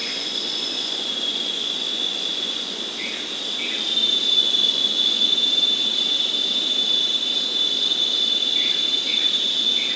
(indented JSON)
{
  "title": "Parque da Cantareira - Núcleo do Engordador - Trilha da Cachoeira - v",
  "date": "2016-12-19 11:56:00",
  "description": "register of activity",
  "latitude": "-23.40",
  "longitude": "-46.59",
  "altitude": "886",
  "timezone": "GMT+1"
}